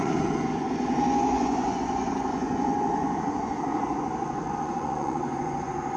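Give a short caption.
Radio-controlled model Scania truck's engine sound module giving a simulated truck engine running.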